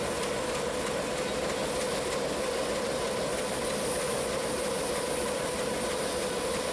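A 48-class diesel-electric locomotive's engine running steadily at close range, a steady whine over a low rumble.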